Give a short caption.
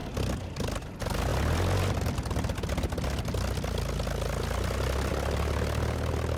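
Propeller aircraft engine running.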